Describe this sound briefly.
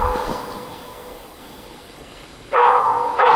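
Laika hunting dog barking in two runs of several barks each, with a short pause between them. It is baying at a black grouse it has found.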